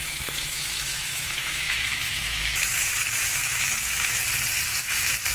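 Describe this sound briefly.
T-bone steak sizzling steadily in a frying pan in freshly added melted butter, with whole garlic cloves frying around it.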